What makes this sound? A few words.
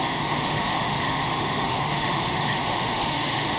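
truck engine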